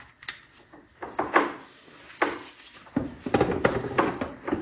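Plastic recoil starter assembly of a Briggs & Stratton Q6500 inverter generator handled on the bench as its spring-loaded pulley winds the cord back in. A few separate light knocks and clicks come first, then a denser stretch of rattling clicks over the last two seconds.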